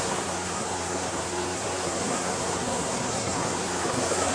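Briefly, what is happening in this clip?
Sea surf: small waves breaking and washing among rocks along the shore, a steady rushing noise.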